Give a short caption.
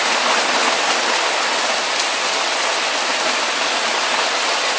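Steady rain falling on a cabin roof: an even hiss with a fine patter of drops.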